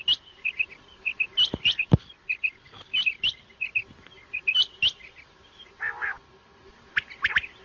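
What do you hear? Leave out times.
Quail calling over and over in quick runs of short, high notes, with a lower, longer call now and then. It is a quail hunting lure call, the kind played at night.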